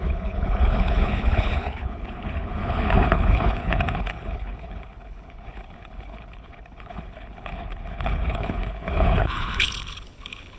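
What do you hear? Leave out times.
Muffled underwater rushing and rumbling of water over a Water Wolf lure camera's housing as it is drawn through the water on a fishing line, with a steady hum that swells and fades and a few sharp knocks.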